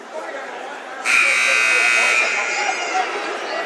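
Gymnasium scoreboard horn sounding once for about a second and a half over crowd murmur, signalling the end of a timeout.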